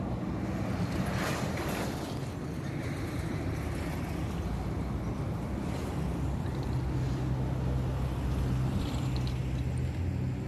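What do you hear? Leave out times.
Road traffic.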